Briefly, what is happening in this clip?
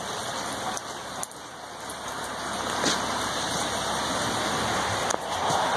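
Steady rain falling: a constant even hiss, with a few sharp ticks of drops or handling.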